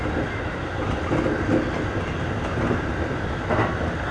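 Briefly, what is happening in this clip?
JR East E531 series electric multiple unit running at speed, heard from inside the leading car: a steady rumble of wheels on rail with occasional faint clicks from rail joints.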